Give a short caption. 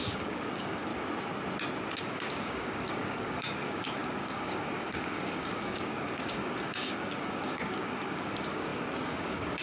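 Metal forks clicking and scraping against a plastic plate of pasta: short, sharp clicks at irregular intervals over a steady low hiss.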